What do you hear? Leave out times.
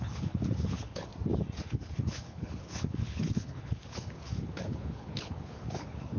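Gusty wind buffeting the microphone, a low rumble that swells and fades over and over.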